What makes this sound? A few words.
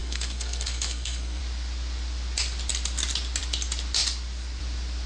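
keyboard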